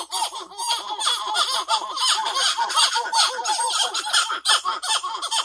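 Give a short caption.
Masked titi monkeys (sauás) giving their loud territorial call together in chorus.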